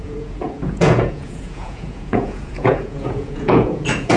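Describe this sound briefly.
Chess pieces being set down on the boards and chess clock buttons being pressed during fast blitz play: an irregular series of short clicks and knocks.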